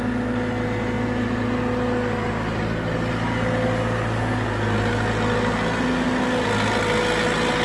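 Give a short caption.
Excavator diesel engine running, its pitch stepping up and down as the engine speed changes under hydraulic load.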